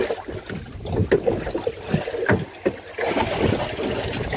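A few sharp knocks and bumps on the deck of a small wooden boat, the two loudest about a second and two and a half seconds in, with a steady rush of wind and sea after about three seconds.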